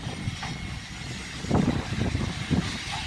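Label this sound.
steam locomotive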